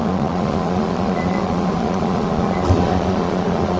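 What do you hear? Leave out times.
The 10-station tool turret of a DMG Mori NLX-2500/500 CNC lathe indexing over a steady machine hum.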